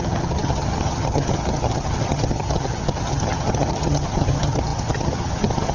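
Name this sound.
rain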